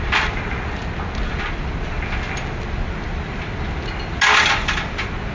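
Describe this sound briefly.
Sharp metallic clinks and clanks, about five of them spread out, over a steady background hum.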